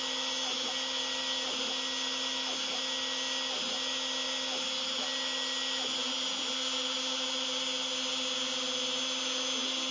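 DeWalt compact router on an X-Carve CNC running steadily at high speed, cutting fine detail into a wood blank with a 1/32-inch bit, with faint light ticks about twice a second; right at the end it begins to wind down.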